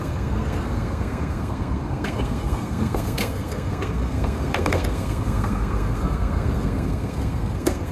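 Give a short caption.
Dishes and utensils clinking at a ramen stall.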